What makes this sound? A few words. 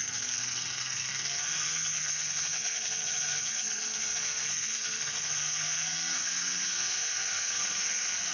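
snowmobile engine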